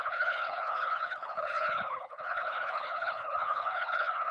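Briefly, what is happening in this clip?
Spawning-season chorus of many brown frogs (san-gaeguri) calling together in a pond: a dense, unbroken mass of overlapping calls.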